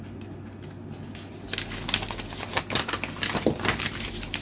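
Paper rustling and crinkling as a folded paper instruction manual is opened out and its pages handled, starting about one and a half seconds in.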